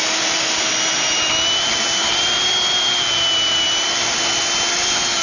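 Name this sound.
bandsaw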